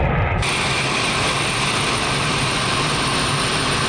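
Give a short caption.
Jet fighter engine noise.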